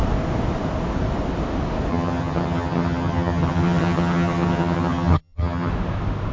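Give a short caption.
Steady city traffic noise, an even wash of passing cars.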